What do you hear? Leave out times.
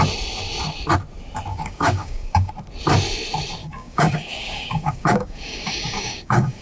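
Aviation tin snips cutting small burrs off the edge of a sheet-metal roofing seam.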